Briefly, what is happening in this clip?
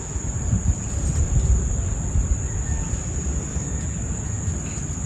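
An evening insect chorus of crickets makes a steady, high-pitched shrill.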